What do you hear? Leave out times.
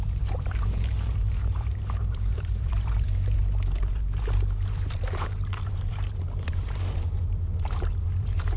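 Hands sloshing and splashing in shallow muddy water, with irregular crackles and snaps of water hyacinth stems and roots being pulled apart, over a steady low rumble.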